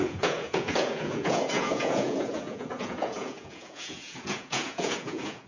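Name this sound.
plastic bag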